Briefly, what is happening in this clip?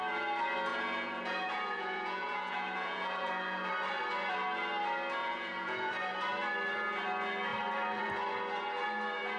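English change-ringing tower bells rung in changes, their tones overlapping and ringing on in a dense, continuous peal.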